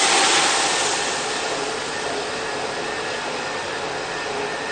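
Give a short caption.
A thick stream poured into a large aluminium pot of boiling, spiced water.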